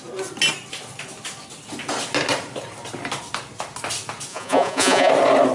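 Stainless steel serving spoon, bowl and divider plates clinking and clattering as food is dished out, in a few sharp clinks, then a louder, ringing clatter of steel about four and a half seconds in.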